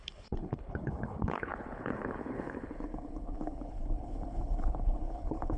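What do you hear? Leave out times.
Muffled underwater rumbling and gurgling, with many scattered knocks, heard through a GoPro held under the surface of a shallow rocky creek.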